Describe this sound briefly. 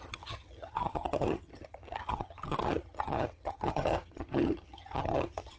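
Crushed ice being bitten and chewed, a rapid run of crisp crunches.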